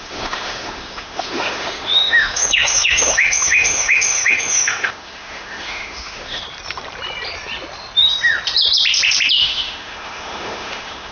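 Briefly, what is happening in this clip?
A songbird singing faintly.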